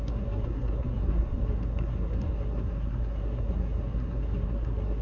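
Scania R420's diesel engine idling steadily with no load, heard from inside the cab, with a faint regular ticking over a steady hum.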